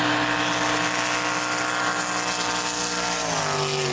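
Jet boat engine running hard at speed, a steady high engine note that drops in pitch near the end as the boat comes past close.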